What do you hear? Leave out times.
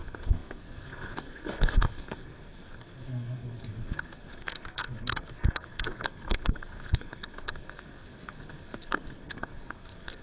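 Handling noise from an action camera on a snowboarder stopped in deep snow: irregular sharp clicks, knocks and scuffs as the camera and board shift against snow.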